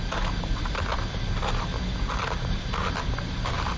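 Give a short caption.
A wooden pencil being turned in a small blade pencil sharpener set into a plastic Tic Tac box.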